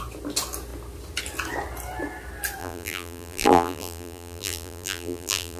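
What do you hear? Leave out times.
Close-up eating sounds: quiet chewing and scattered small mouth clicks.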